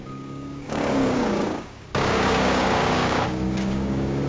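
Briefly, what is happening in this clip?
Tree chipper chewing through pine branches.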